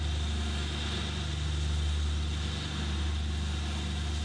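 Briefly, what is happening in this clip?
BR Standard Class 7 steam locomotive 70000 'Britannia' hauling its train slowly: a loud, steady low rumble with a constant hiss above it, with no distinct exhaust beats.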